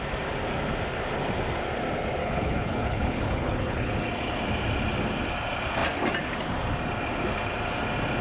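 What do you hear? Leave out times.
Heavy diesel engines running steadily under load as a tow truck's winch pulls a stuck semi-truck over a curb, with a few scattered clanks and knocks.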